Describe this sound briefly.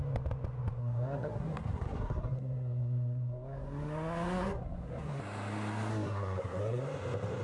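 MINI Cooper S R56's 1.6-litre turbocharged four-cylinder through a QuickSilver cat-back sport exhaust, accelerating through the gears. The pitch climbs and drops back at each gear change, several times.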